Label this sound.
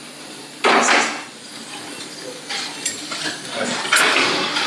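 handling noise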